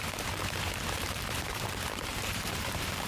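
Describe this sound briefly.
Heavy rain falling steadily, a dense patter of countless drops.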